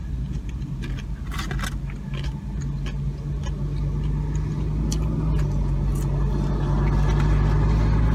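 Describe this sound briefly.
A passing motor vehicle.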